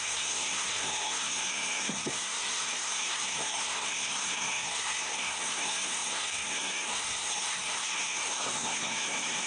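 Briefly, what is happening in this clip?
Large vertical band saw ripping a sengon log lengthwise: a steady hiss of the blade running through the wood, with a few soft knocks.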